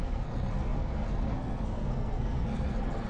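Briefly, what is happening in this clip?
Service bus being driven along a road, heard from inside the driver's cab: engine running and tyre and road noise in a steady low rumble.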